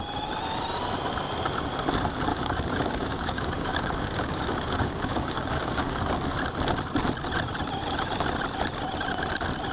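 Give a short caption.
Onboard sound of a Traxxas Slash RC short-course truck driving hard over gravel: a motor whine that rises and falls in pitch over a dense crunching, rattling noise.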